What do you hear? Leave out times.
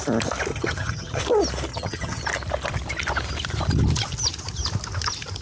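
Dogs lapping, slurping and chewing watery rice gruel from a tyre trough.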